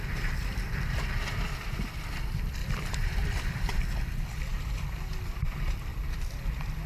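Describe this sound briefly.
Wind buffeting the microphone over water rushing and splashing along the hulls of a Hobie Tandem Island sailing trimaran under way.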